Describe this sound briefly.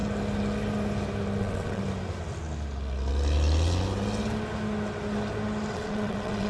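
Caterpillar D6R XL crawler bulldozer's diesel engine running steadily under load as it pushes earth.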